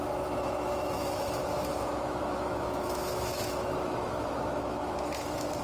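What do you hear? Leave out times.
Menzi Muck spider excavator running steadily at constant engine speed, driving a flail mower head that chops and shreds vegetation in irregular rasping hits.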